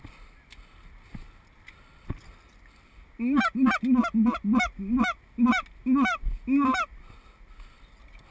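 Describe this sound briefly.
Loud goose honks in two runs: a quick string of about ten short honks.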